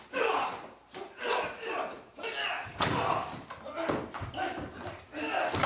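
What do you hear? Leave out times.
A stuntman is thrown down onto a wooden table.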